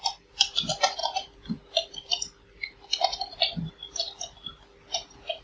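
Computer keyboard being typed on: an irregular run of key clicks that thins out about five seconds in.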